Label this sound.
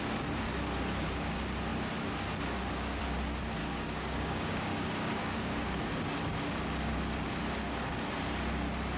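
boat engine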